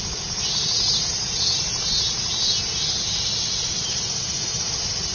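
Cicadas droning in a steady, high, unbroken chorus, with a fainter pulsing insect call under it in the first few seconds.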